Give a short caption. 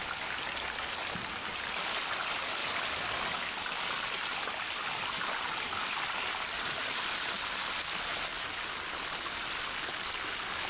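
Chicken deep-frying in hot oil.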